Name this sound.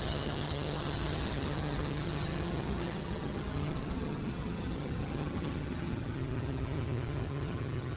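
jet airliner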